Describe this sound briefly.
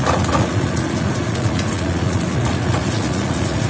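Threadfin fish pan-frying in a nonstick pan: a steady sizzle over a low hum.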